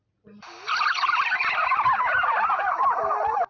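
A loud, rapidly warbling call with a looping, wavering pitch. It starts about half a second in, lasts about three seconds and cuts off suddenly.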